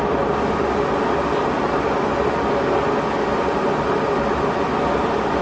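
A steady mechanical hum with hiss, even and unbroken.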